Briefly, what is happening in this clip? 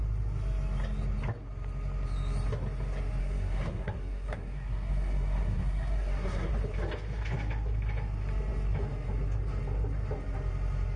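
Hitachi Zaxis 135US excavator's diesel engine running steadily while it digs and loads, with repeated knocks and clatter of soil and rock spilling from the bucket into a steel dump-truck bed.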